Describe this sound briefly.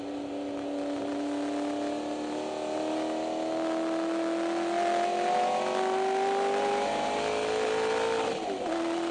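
The 289 Windsor V8 of a 1964 Ford Mustang race car, heard from inside the cabin, pulling hard through the gears.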